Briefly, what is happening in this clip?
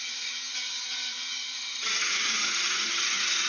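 Dremel rotary tool in a router base, running a small router bit to cut a shallow groove in wood for a brass inlay.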